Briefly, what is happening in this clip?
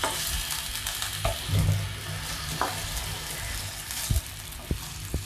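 Sliced chicken and onions sizzling in oil in a nonstick frying pan, stirred with a wooden spoon that knocks against the pan now and then.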